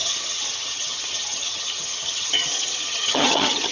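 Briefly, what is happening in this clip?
Chopped onion, tomato and green chilli sizzling loudly as they hit hot mustard oil in an aluminium pot.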